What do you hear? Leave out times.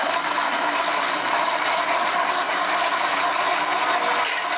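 Electric citrus juicer running steadily, a continuous whirring, rattling motor noise as orange halves are pressed on it.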